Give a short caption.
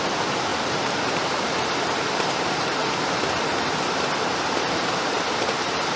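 Steady rain falling, an even unbroken hiss with no single drops standing out.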